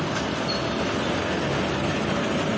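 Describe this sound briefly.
Steady low rumble of a passenger train's coaches rolling across a steel arch rail bridge as the last coach passes.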